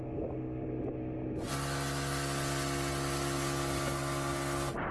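Motorboat engine running steadily at speed. About one and a half seconds in, a loud rushing noise cuts in over it and stops abruptly just before the end.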